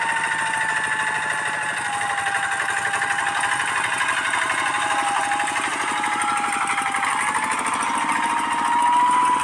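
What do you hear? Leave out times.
Two-wheel hand tractor's single-cylinder diesel engine running under load while ploughing.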